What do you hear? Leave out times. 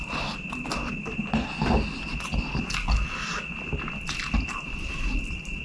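Close-miked chewing and crunching as a handful of rice and curry is eaten by hand, with fingers mixing and squishing rice on a banana leaf: many small wet clicks and crackles. A steady high-pitched whine runs underneath.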